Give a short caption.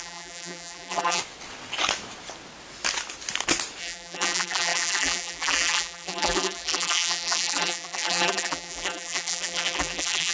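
Foil wrapper of a counterfeit Pokémon Sun & Moon booster pack crinkling and tearing as it is opened by hand.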